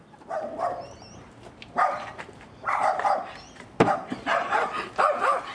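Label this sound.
dog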